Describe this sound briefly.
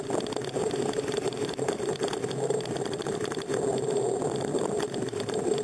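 Steady riding noise picked up by a camera mounted on a bicycle's handlebars: the wind and rolling of the ride.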